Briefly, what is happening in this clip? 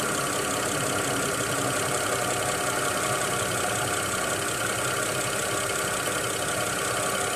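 BMW N54 twin-turbo straight-six in an X6 E71 idling steadily, in a car brought in for a rough idle.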